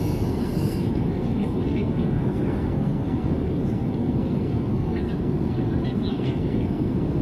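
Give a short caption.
A steady low rumbling noise runs throughout at an even level.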